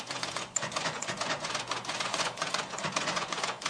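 A typewriter being typed on: a rapid, irregular run of clacking key strikes.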